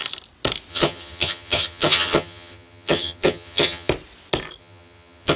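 A bassoon reed being hit repeatedly on a wooden tabletop: over a dozen sharp, uneven taps and knocks, two or three a second.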